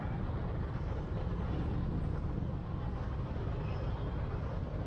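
Steady low rumble of a vehicle moving along a road, with wind and road noise and no distinct events.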